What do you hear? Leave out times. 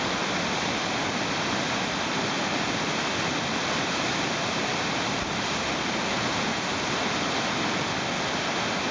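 Steady rushing of whitewater rapids on a river in high-water flood.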